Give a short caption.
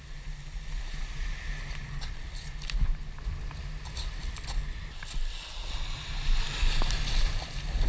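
Wind rumbling on the microphone.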